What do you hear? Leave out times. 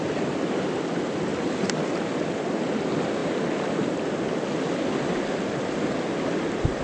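Fast mountain river rushing over a shallow, rocky riffle: a steady wash of water.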